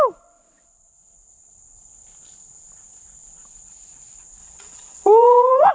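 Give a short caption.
A hunting horn blown in short blasts to call the hounds back in.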